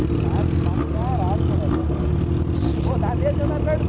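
Motorcycle engines idling steadily side by side at a stop: the inline-four of a Yamaha XJ6 close up, with a Suzuki GSX-R sport bike alongside.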